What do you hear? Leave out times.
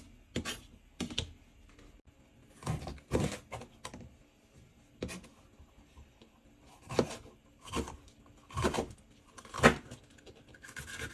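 Small objects being handled.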